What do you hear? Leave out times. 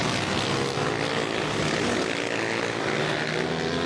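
Several mini supermoto race motorcycles running hard on the track, their engines rising and falling in pitch as the riders accelerate, shift and brake, with several engines overlapping.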